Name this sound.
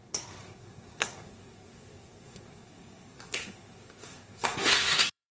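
dishes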